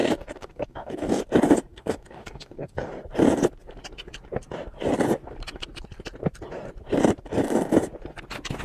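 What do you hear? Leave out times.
A person slurping wide noodles from a bowl of broth.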